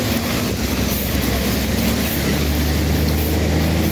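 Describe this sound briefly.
A city bus passing close by.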